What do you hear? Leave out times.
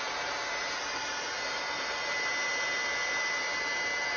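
Handheld electric craft heat tool blowing hot air to dry wet watercolor paint.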